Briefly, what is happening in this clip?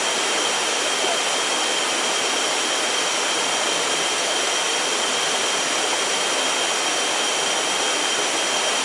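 Waterfall and river water rushing in a steady, unbroken wash of noise, with a faint steady high-pitched tone above it.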